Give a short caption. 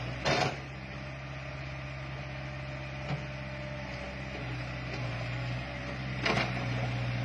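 Kobelco SK03 hydraulic excavator's diesel engine running steadily as the arm and bucket are worked, its low hum swelling and easing with the hydraulic load. Several sharp clunks break through.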